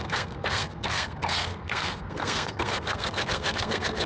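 Sandpaper rubbed back and forth by hand over a leather jacket, scuffing the finish: a run of short sanding strokes at about four a second, quickening to about six a second in the second half.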